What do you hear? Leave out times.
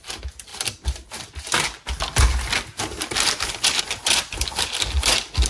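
Hand-handling noises.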